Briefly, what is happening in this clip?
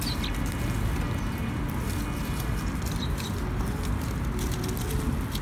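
Eurasian tree sparrows pecking grains off a wooden bench: many light, quick clicks of beaks on the planks.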